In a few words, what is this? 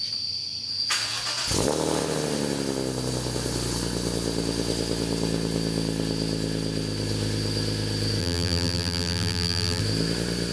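car exhaust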